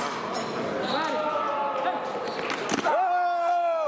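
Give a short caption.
Sabre fencing: sharp clicks of blades meeting and thuds of stamping footwork on the piste, over the chatter of a large hall.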